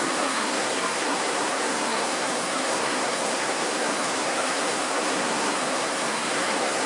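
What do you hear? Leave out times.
Shallow mountain stream rushing steadily over stones and small rapids.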